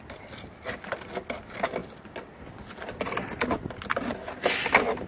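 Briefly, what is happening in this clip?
A metal strip scraping inside a rusted-through UAZ body sill, knocking packed dried mud and grit loose so that it patters out of the hole onto the ground. The scraping and pattering come unevenly.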